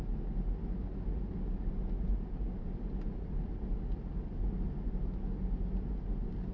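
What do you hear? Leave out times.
Steady low road and engine rumble heard inside a moving car's cabin.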